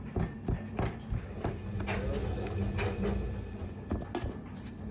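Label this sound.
utensil on bowl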